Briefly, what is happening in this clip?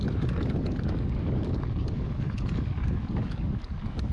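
Wind rumbling on the microphone of a camera on a moving mountain bike, with frequent irregular clicks and rattles from the bike over rough trail.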